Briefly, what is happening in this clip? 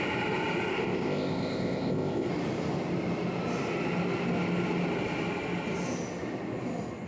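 Hyundai Rotem Série 2000 electric multiple unit pulling out of a metro station. Over a steady hum, its IGBT-VVVF traction inverter whines in several tones that rise in pitch as the train accelerates, with wheel-on-rail noise.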